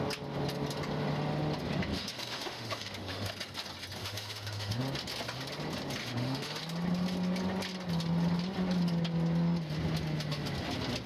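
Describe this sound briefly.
Rally-prepared Volvo 940's engine heard from inside the cabin on a gravel stage.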